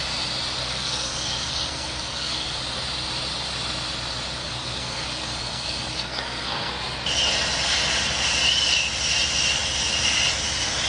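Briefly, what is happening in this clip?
Oxy-fuel cutting torch cutting through 20 mm steel plate: a steady hiss of the gas and oxygen jet.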